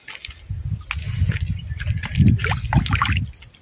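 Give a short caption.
Small hooked tilapia thrashing and splashing at the water's surface as it is drawn in to the bank.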